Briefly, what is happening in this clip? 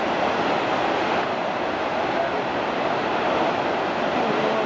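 Steady rushing of water churned up by a fallen wall of glacier ice, with waves washing over the rocky shore and floating ice pieces.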